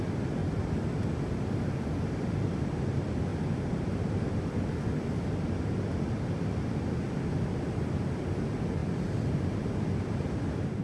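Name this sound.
airliner cabin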